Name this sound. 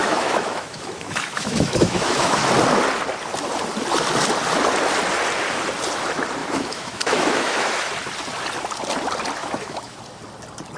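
waves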